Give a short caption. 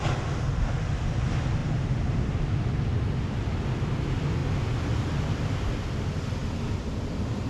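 Pacific surf breaking and washing up the sand in a continuous rush.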